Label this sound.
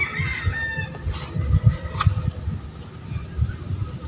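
bird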